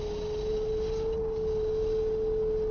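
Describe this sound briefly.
Electric pottery wheel's motor whining at one steady pitch as the wheel spins.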